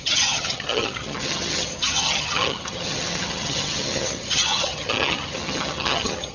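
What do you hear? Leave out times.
A metal ladle stirring and scraping chicken pieces around a large iron kadai, in irregular strokes over a sizzle, as the liquid from the meat is fried off until dry.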